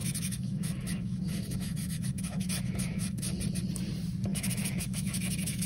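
Sharpie marker drawing on paper: faint, quick scratchy strokes of the felt tip, one after another at an irregular pace.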